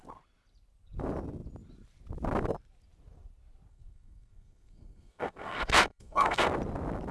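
Wind rushing over a helmet- or body-mounted action camera's microphone during a rope-jump freefall and swing. It comes in several loud, noisy surges with quieter gaps between them.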